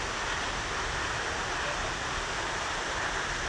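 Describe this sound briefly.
Lower Düden Falls, a large waterfall dropping off a cliff into the sea: a steady, unbroken rush of falling water.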